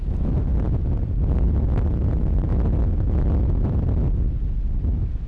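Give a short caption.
Strong wind buffeting the microphone.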